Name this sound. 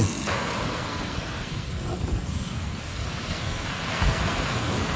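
ocean waves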